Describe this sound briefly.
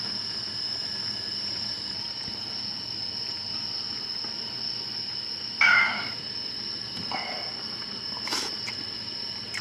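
Crickets chirping steadily, heard as a constant high tone.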